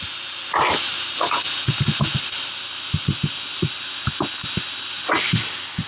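Computer keyboard typing: a run of faint, irregular key clicks as a file name is deleted and retyped.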